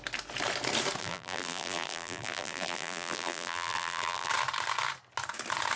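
A plastic bag of gumballs crinkling as it is handled, then the gumballs pouring out and rattling into a plastic toy tub in a dense, steady clatter from about three and a half seconds in, with a brief break near the end.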